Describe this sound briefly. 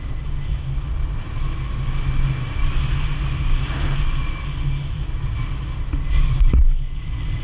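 Wind rushing over the microphone of a camera held out on a paraglider in flight.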